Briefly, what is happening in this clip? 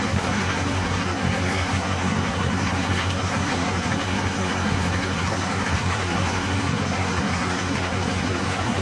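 Mini excavator's engine idling steadily, an even low hum.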